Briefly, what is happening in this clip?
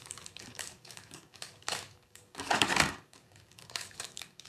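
Thin clear plastic packaging crinkling and crackling in irregular bursts as it is handled and pulled off small plastic hair clips.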